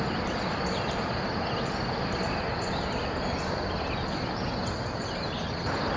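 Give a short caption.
Steady outdoor ambience: a constant high insect drone with rapid chirping above it, over a low, even rumble from a distant diesel freight train approaching.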